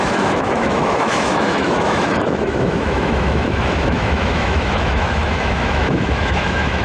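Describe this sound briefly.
Freight train of open gondola wagons rolling past: a steady rumble with the clicking of wheels over rail joints.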